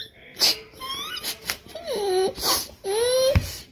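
High-pitched pretend baby crying for a doll having its ear pierced: a string of short, wavering wails that rise and fall. A sharp thump about three and a half seconds in.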